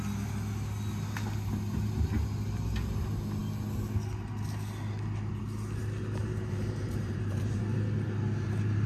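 Heavy machinery engine running steadily, with a few sharp knocks in the first half and getting a little louder near the end.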